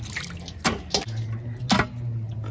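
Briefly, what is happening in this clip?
Water sloshing and splashing in a steel basin as raw liver is washed by hand, after water is poured in from a plastic basin through a metal colander.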